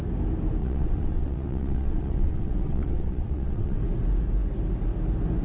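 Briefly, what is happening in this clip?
A car driving steadily along a road: an even, low rumble of engine and tyre noise.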